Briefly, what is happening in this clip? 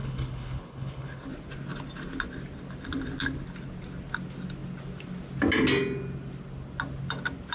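Scattered clicks, light metal knocks and scraping of a steel bracket, DRO sending unit and screws being handled and screwed together by hand, with a handful of louder knocks spread through.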